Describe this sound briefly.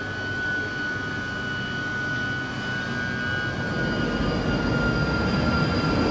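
London Underground tube train pulling out of the station: the traction motors give a whine that rises in pitch as it accelerates, and the sound grows louder with a run of clicks from the wheels over the rail.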